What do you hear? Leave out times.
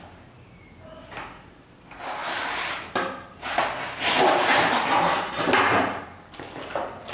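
A long cardboard shipping box being opened by hand: cardboard flaps scraping, rustling and tearing in spells.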